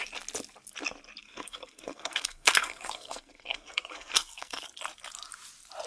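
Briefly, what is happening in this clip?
Close-miked ASMR eating of fried Korean fish cake: steady chewing with many short crunches, and louder bites now and then.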